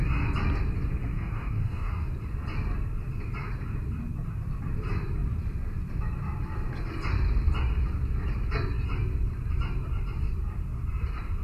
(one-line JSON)
{"title": "Leliūnų sen., Lithuania, metallic fence", "date": "2016-03-04 13:30:00", "description": "contact microphones placed on metallic fence", "latitude": "55.48", "longitude": "25.55", "altitude": "133", "timezone": "Europe/Vilnius"}